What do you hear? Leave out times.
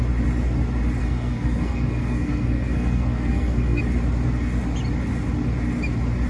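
Steady low hum and rumble with no change, with faint scattered high ticks now and then.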